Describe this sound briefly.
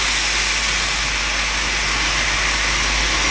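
N-gauge model trains running on the layout track, a steady whirring, hissing rolling noise from the small wheels and motors.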